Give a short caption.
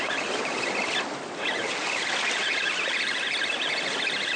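Spinning reel being cranked to bring in a hooked fish: a fast, fine whirr of gear ticks in four stretches with short pauses between. Surf washes steadily underneath.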